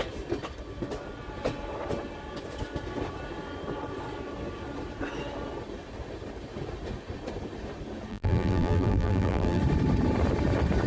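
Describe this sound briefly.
Indian Railways express train rolling along the track, heard from an open coach door.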